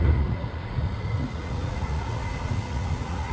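Big Thunder Mountain Railroad mine-train roller coaster cars rolling along the track, a steady low rumble of wheels on rails heard from on board.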